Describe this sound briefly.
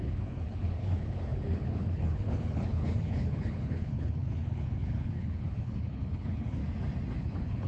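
Double-stack intermodal container train rolling past on its well cars: a steady, loud rumble of steel wheels on rail.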